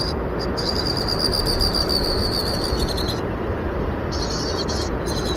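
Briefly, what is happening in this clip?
Insects trilling.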